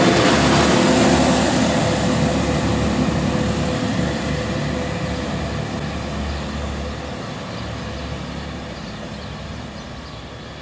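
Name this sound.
train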